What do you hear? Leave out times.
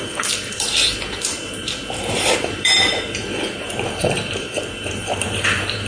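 Metal spoon clinking against a ceramic bowl while eating noodles.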